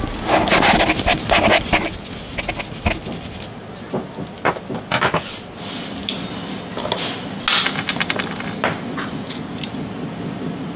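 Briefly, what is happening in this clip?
Scraping, rustling and small metallic clicks as the parts of a rusty pipe cutter's handle are worked loose and set down by hand.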